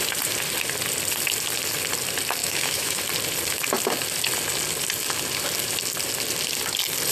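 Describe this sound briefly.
Food sizzling and frying in a hot pan, a steady hiss with scattered sharp pops and spatters.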